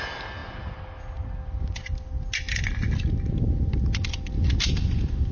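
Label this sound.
pistol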